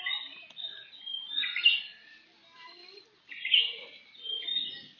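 Birds chirping in short, high bursts, a call every second or so, loudest about two seconds and four seconds in.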